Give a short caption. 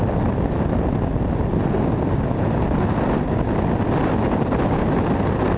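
Car driven at speed on a race track, heard through a camera mounted outside on the front of the car: a steady, dense rush of wind on the microphone mixed with engine and tyre noise.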